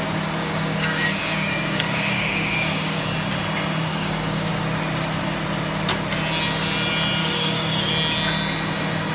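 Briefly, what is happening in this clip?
Woodmaster CNC tenoning machine running with a steady motor hum.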